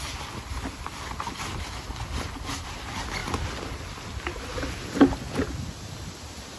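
Gear being handled and packed into a backpack: rustling and small clicks, with two louder knocks close together a little over halfway through.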